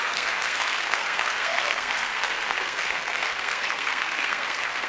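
Congregation applauding steadily.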